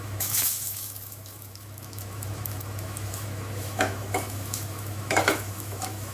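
A spoon stirring whole dried red chillies and cumin seeds in hot mustard oil in a non-stick kadhai, knocking and scraping against the pan a few times, over a light sizzle of the tempering.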